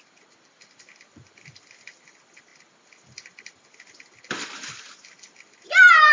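A toddler's long, high-pitched yell or wail that starts near the end and holds at one pitch, sinking slightly. It comes after mostly quiet, with a short rustling thump a little earlier as the child pushes at an inflatable Santa.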